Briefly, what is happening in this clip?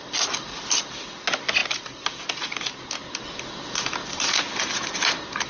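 Trading cards and plastic sleeves being handled, with many small clicks and rustles.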